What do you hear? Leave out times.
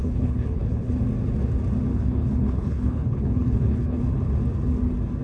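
Steady rumble of a car on the move, heard from inside the cabin: road and engine noise with no sudden changes.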